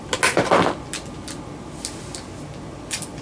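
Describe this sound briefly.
Small scissors snipping open a tiny plastic candy wrapper: scattered light clicks and crinkles.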